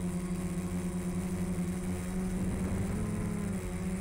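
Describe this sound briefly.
Quadcopter's electric motors and propellers running loudly, heard from the camera on the craft: a steady buzzing hum whose pitch wavers slightly a few times as the craft holds its hover.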